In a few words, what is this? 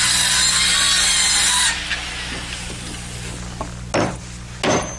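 circular saw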